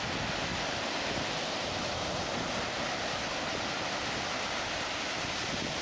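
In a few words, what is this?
surf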